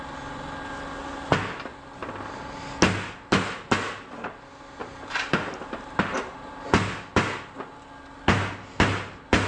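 Hammer striking the welded steel core laminations of small transformers lined up together, about a dozen sharp metallic blows, often in quick pairs, to crack the welds. The blows start nearly one and a half seconds in, over a faint steady hum.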